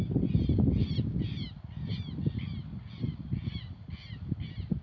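A bird calling over and over in short, harsh notes, about two a second. Underneath is a low rumble, loudest in the first second or two and softer after it.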